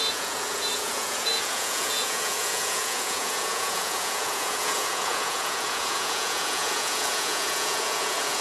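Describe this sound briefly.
Combine harvester running with a steady engine and machinery noise.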